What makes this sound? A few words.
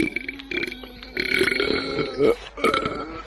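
burp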